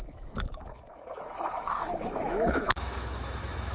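Muffled underwater bubbling and gurgling, heard with the microphone under the water. About three seconds in it cuts off abruptly to a steady low rumble with wind noise on the microphone.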